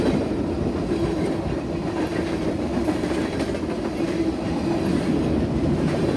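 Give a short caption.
Freight train cars rolling past close by: a loud, steady rumble of steel wheels on the rails with clickety-clack over the rail joints and a steady droning tone underneath.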